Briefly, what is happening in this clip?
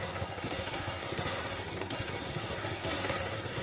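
Small two-wheeler engine running while riding at low speed, with road and wind noise.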